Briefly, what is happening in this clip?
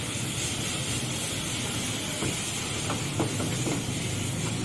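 High-pressure water jet from a hose spraying the underside and wheel arches of a car raised on a lift.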